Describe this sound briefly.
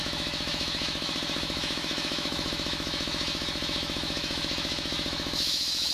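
Engine-driven circular sawmill running steadily, its large blade sawing a coconut log.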